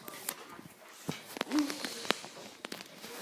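Several sharp knocks and clicks, with a short dog whimper about one and a half seconds in.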